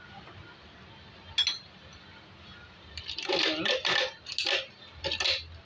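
Ice cubes dropped into a blender jar, clattering and clinking against it in several quick groups over about two seconds in the second half, after a single click.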